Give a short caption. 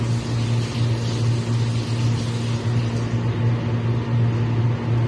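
A steady, loud low hum that drones on without change.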